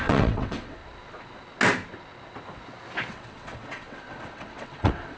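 About four separate short knocks and clicks, the sharpest about two seconds in, with little sound between them.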